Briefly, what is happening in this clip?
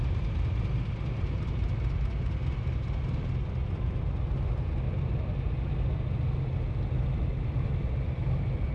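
Steady low rumble of an engine idling close by, with antique farm tractors running past.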